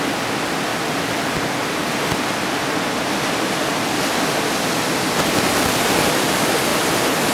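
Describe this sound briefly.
Steady rushing noise of breaking ocean surf.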